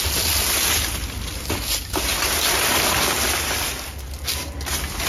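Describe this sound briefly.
Leafy vines and large green leaves rustling and crackling as they are pulled, cut and handled, in several loud swells of noise.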